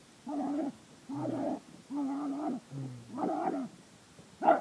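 A small dog giving a run of about six short whining grumbles, roughly one a second, as it squares off in play with another dog.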